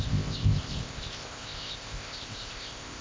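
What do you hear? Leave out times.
Small birds chirping over a steady hiss.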